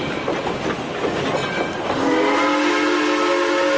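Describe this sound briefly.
Arcade & Attica No. 18, a 2-8-0 Consolidation steam locomotive, passing close by with its train.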